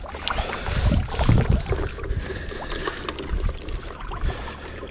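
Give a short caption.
River water swishing and splashing around a mesh whitebait net as it is worked through the shallows by its wooden handle, with wind rumbling on the microphone.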